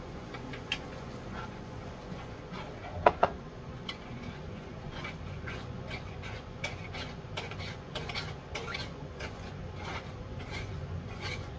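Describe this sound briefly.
A utensil stirring and scraping gravy in a metal roasting tray.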